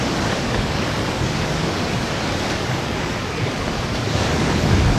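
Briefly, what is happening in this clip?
Steady wash of ocean surf breaking on the shore, mixed with wind buffeting the microphone.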